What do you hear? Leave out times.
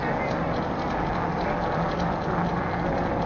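Steady rush of wind on the microphone and rolling tyre noise from a fat bike ridden along a paved road, with a faint steady hum underneath.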